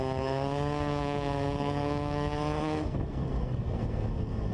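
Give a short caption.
Small off-road buggy's engine pulling hard under throttle again and again, its pitch climbing through each run and breaking off between runs, over a steady rush of noise.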